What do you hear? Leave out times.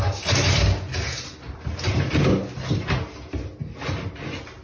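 Flexible foil dryer duct crinkling and scraping as it is squeezed and pushed up into a ceiling vent fan's metal housing.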